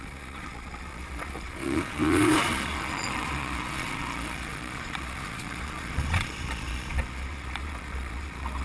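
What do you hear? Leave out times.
Off-road motorcycle engine running at low speed along a rocky trail, with short knocks as the bike jolts over stones.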